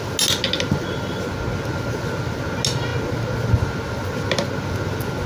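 Metal knitting needles clicking against each other as stitches are worked by hand: a quick cluster of clicks about half a second in, a single sharper click near the middle, and a faint one later, over quiet room tone.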